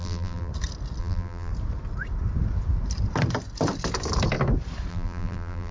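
Wind rumbling on the microphone, with small metallic clicks from pliers and the hooks of a lure being worked free of a pike's mouth. About halfway through comes a louder burst of rattling and knocking as the lure comes out and the fish is handled.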